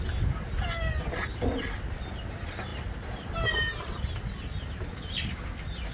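Chickens clucking, short falling calls about a second in and again about three and a half seconds in, over a low steady rumble. Light clicks of chopsticks against porcelain bowls come and go.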